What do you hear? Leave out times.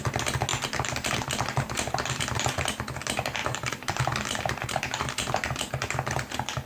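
Typing on a stock HHKB Pro 1 keyboard with Topre rubber-dome switches: a dense, steady stream of keystrokes broken by a few short pauses.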